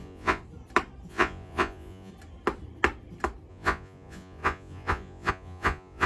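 Red rubber mallet striking a chiropractic chisel held against the upper back, a hammer-and-chisel adjustment: a steady run of sharp taps, a little over two a second.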